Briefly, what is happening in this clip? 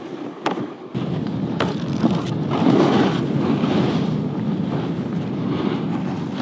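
Snowboard sliding and carving over packed snow, a steady scraping hiss that swells and eases with each turn, with occasional sharp clicks.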